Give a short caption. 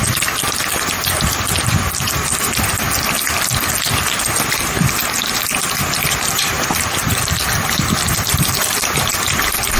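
Two kittens licking and lapping at a chocolate-coated ice cream bar: a fast, irregular run of small wet smacking clicks.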